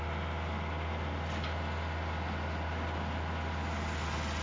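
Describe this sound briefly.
Kioti DK40se tractor's diesel engine running steadily under load, driving a Woodland Mills WG24 PTO stump grinder whose gearbox gives a steady whine.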